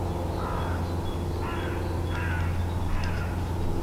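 A bird calling: a run of about five short, harsh calls roughly a second apart, over a steady low hum.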